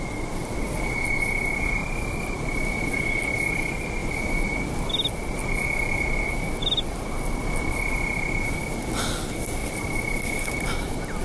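Crickets trilling steadily at night, one high continuous pulsing tone over a low even hiss, with two brief higher chirps midway.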